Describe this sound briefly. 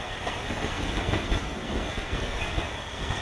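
Caterpillar D7F crawler bulldozer's diesel engine working hard as it rips the ground with its rear ripper, with irregular clanking from its steel tracks.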